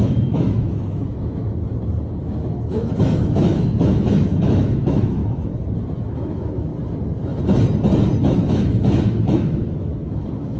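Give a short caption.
Steel wheels of freight flatcars loaded with welded rail clattering over a railroad diamond crossing under a steady rolling rumble.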